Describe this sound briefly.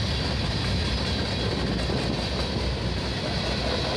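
Freight train of covered hopper cars rolling past at speed: a steady, loud rumble of steel wheels on rail with runs of rapid clicks as the wheels cross rail joints.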